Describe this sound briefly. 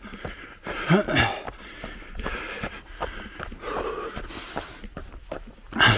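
Running footsteps on a dirt trail, steady and evenly spaced.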